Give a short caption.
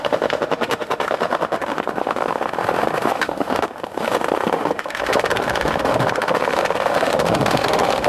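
Skateboard wheels rolling over brick pavers, a steady rumble with a rapid clatter from the paver joints. Sharp board pops and landings cut through it a few times.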